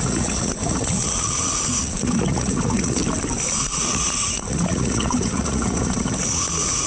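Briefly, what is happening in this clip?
Scuba diver breathing through a regulator underwater.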